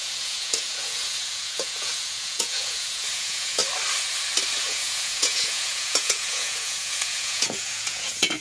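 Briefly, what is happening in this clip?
Chopped wild mushrooms frying in a steel kadhai: a low sizzle.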